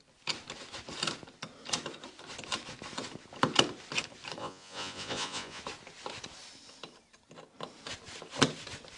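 Irregular small clicks, taps and rustles of electrical wiring being handled and reconnected at a light switch, with sharper clicks about three and a half and eight and a half seconds in and a short lull shortly before the end.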